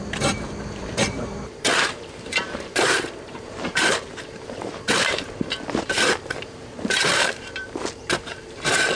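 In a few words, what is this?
clinking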